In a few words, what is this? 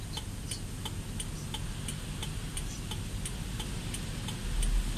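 turn signal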